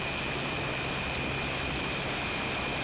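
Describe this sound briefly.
Electric motor and propeller of a Hobbyzone Super Cub RC plane, heard from a camera mounted on the plane.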